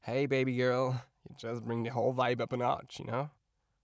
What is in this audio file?
Speech > Solo speech
Surfer dude - kit - Flirty (kit) 1
Subject : Recording my friend going by OMAT in his van, for a Surfer like voice pack. Date YMD : 2025 August 06 Location : At “Vue de tout Albi” in a van, Albi 81000 Tarn Occitanie France. Shure SM57 with a A2WS windshield. Weather : Sunny and hot, a little windy. Processing : Trimmed, some gain adjustment, tried not to mess too much with it recording to recording. Done in Audacity. Some fade in/out if a one-shot. Notes : Tips : Script : "Hey baby girl… you just bring the whole vibe up a notch, y’know?" "You’re like… sunshine, not gonna lie." "You got eyes like the ocean, and I get lost in 'em." "Wanna go watch the sunset or just vibe next to it together?" "You walk in, and it’s like the playlist just hits better."